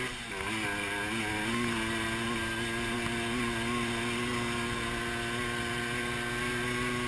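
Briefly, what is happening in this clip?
Honda TRX250R quad's two-stroke engine under way.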